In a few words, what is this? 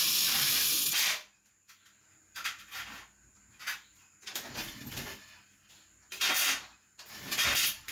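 angle grinder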